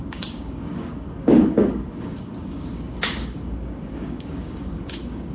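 Handling noises: a dull thump about a second in, a smaller knock just after it, and a few short soft rustles or clicks.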